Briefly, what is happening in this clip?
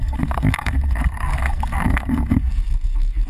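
Wind buffeting the microphone of a boom-mounted action camera, over the rush and hiss of water and spray off a formula windsurf board planing at speed.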